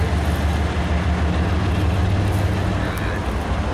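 Diesel locomotive engine running with a steady low drone as the locomotive rolls slowly along the track.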